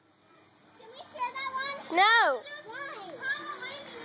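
Children's voices calling and shouting, with one loud, high-pitched squeal that rises and falls about two seconds in.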